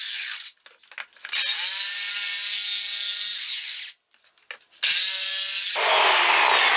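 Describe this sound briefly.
Jigsaw cutting a circle in plywood while guided on a trammel arm.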